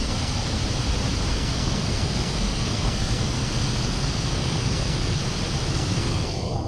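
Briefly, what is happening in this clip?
Loud, steady rush of the Sgwd yr Eira waterfall heard close up from behind its curtain of falling water.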